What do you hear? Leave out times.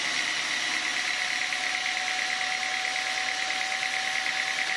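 Locally built band sawmill running and sawing through a large log, a steady loud machine noise with a high whine.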